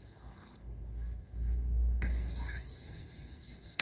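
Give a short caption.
Chalk scratching and rubbing across a blackboard in a series of strokes separated by short pauses.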